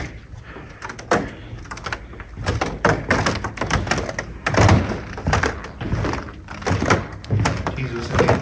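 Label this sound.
knocks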